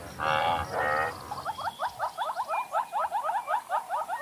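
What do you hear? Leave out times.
Sharp clicks and knocks.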